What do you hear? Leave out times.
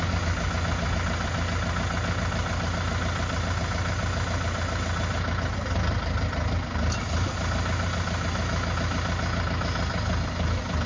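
Compact tractor engine running steadily, driving a side-mounted flail slope mower.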